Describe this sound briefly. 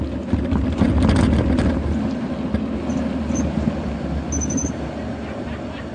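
Bicycle rolling downhill over brick paving.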